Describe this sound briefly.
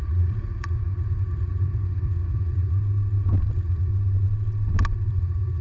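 Steady low in-cabin drone of a Perodua Bezza at highway speed: its 1.3-litre 1NR-VE engine together with road noise from Kumho Ecsta V720 semi-slick tyres on a wet road.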